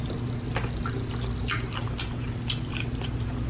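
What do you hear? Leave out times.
Close-miked mouth sounds of eating sticky barbecue-sauced beef ribs: chewing and sucking sauce off the fingers.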